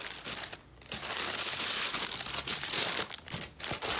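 Tissue paper rustling and crinkling as hands fold it back inside a shoe box, in irregular bursts with brief lulls.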